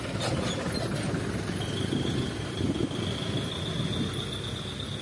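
Car engine idling with the air-conditioning running, heard from inside the cabin, a steady low rumble. A thin, steady high tone sets in about two seconds in.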